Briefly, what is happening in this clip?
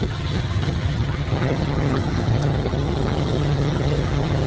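KamAZ truck's diesel engine pulling hard under load as the truck ploughs through slush and broken river ice, with water and ice splashing around it and wind on the microphone.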